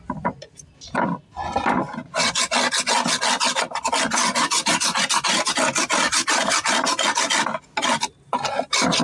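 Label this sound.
stone scraping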